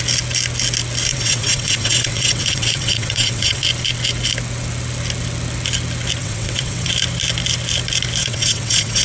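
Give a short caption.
Monarch caterpillar chewing a milkweed leaf.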